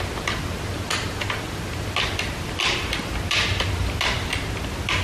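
Small plastic clicks, about ten at irregular intervals, as buttons on an LOL Surprise Under Wraps Eye Spy capsule's symbol lock are pressed, entering a combination to try to open it.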